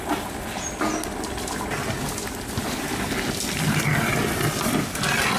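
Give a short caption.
A long metal ladle stirring rice, lentils and water in a big aluminium cooking pot: sloshing.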